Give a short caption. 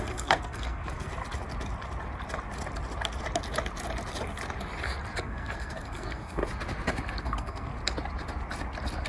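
Central Asian Shepherd dog eating soft vegetable kimchi and licking it off a metal plate: a continuous run of quick, irregular wet smacking and lapping clicks from its mouth and tongue.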